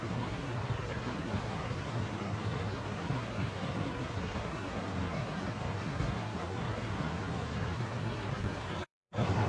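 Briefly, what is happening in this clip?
Slow-flowing river water, a steady even flow with no distinct splashes.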